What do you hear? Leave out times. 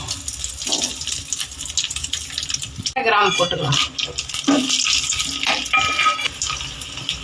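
Prawns sizzling in hot oil in an aluminium kadai, with a steel ladle repeatedly clicking and scraping against the pan.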